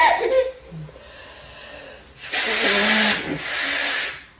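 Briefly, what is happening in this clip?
Babies laughing in repeated bouts of squealing giggles with breathy gasps between them.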